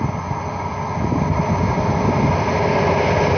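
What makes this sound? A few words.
freight train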